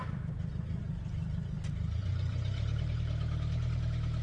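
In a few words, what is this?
forklift engine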